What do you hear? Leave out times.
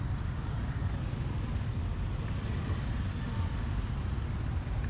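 City street traffic: a steady rumble of passing vehicles, with no single event standing out.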